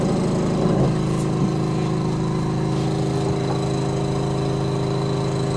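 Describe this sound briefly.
Small airbrush air compressor running steadily, left running to warm up because the pump has tight clearances and the room is chilly.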